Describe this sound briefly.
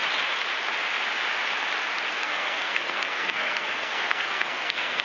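Audience applause: a crowd breaking into clapping all at once and keeping up a dense, steady clapping.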